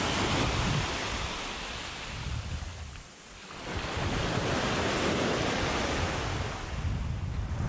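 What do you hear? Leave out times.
Wind buffeting the microphone over the wash of small waves breaking on a sandy beach.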